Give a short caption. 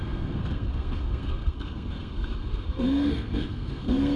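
Dirt bike engine on a motocross ride, mostly buried under heavy wind rumble on the microphone.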